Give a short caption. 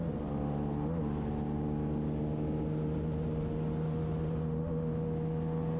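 KTM 890 parallel-twin engine of a sidecar racing outfit running hard at high revs, heard onboard, its pitch stepping a few times as it changes gear.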